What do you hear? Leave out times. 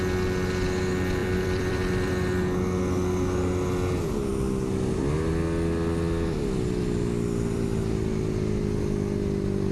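Honda Vario scooter engine running at high speed with a steady drone.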